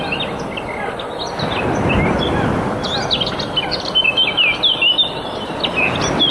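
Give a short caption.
A chorus of small birds chirping and singing over a steady wash of waves on a shore.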